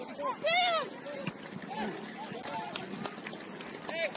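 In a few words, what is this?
shouting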